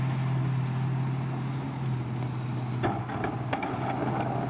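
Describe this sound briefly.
Garbage truck at work.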